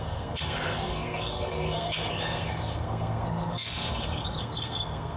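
Outdoor backyard ambience: a steady low hum with a few short, sharp birds' chirps, the clearest run of chirps about four seconds in.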